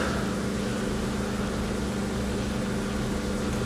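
Steady low hum with faint hiss: room tone, with no distinct handling sounds.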